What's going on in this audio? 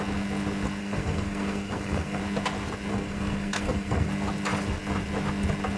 Sound effects > Other mechanisms, engines, machines
Washing machine, close perpective, with a coin inside.